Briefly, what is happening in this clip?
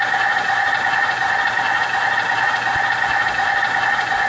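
Sound-equipped HO-scale ALCO diesel model playing its prime mover sound through the model's small onboard speaker as it moves slowly, a steady thin engine drone with no bass.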